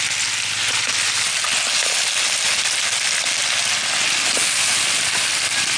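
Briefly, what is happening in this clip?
Chili spice paste sizzling in hot oil in a steel wok, stirred with a metal spatula that gives scattered clicks and scrapes against the pan.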